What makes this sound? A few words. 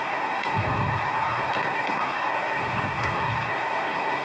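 hiss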